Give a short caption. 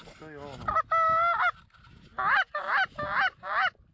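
Loud Canada goose honks in five quick runs of short, clipped notes, with a few longer held honks among them.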